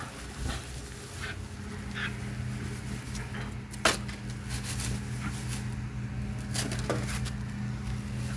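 Two puppies scuffling and wrestling in grass, over a steady low hum. A single sharp knock about three and a half seconds in is the loudest sound.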